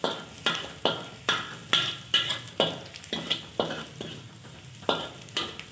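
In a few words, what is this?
wok stirring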